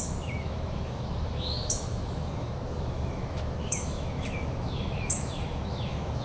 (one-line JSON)
{"title": "Suffex Green Lane, GA - Morning Birds", "date": "2020-06-15 05:09:00", "description": "The birds in this area are particularly active from around 4:30 onward. I'm not normally up at this time, but I had a very late night so I decided to go out and record them. I don't think I ever realized just how loud the birds were in the early morning hours before I took this recording.\nThe recording was made with a Tascam DR-100 Mkiii and a custom wind reduction system.", "latitude": "33.85", "longitude": "-84.48", "altitude": "296", "timezone": "America/New_York"}